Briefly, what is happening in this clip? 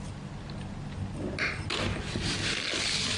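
A metal spoon clinking against a glass sugar jar and a bowl while sugar is scooped and tipped in: a few sharp clinks.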